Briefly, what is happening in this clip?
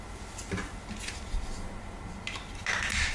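Handling noises: crackling plastic packaging as an AA battery is freed from it, and irregular clicks of a small plastic battery cover and battery being worked on a Zoom H1 handheld recorder.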